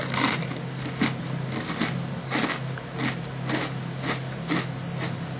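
A Walkers Sensations potato crisp bitten with one sharp crunch just after the start, then chewed in the mouth with short crunches about twice a second.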